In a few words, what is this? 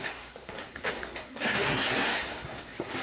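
balloons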